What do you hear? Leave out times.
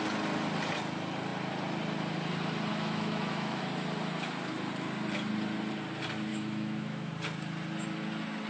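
A small engine running steadily.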